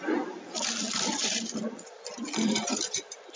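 Crisp fried palm fritters being set down one after another on a ceramic plate: a few light taps and clinks against the plate, with a dry crackle from the crust.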